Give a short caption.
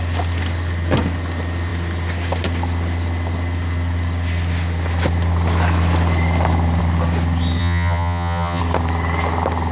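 Steady high-pitched insect chorus, crickets trilling without a break.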